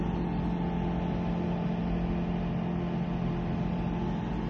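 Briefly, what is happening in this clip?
Steady low hum with an even hiss, unchanging throughout: background room noise.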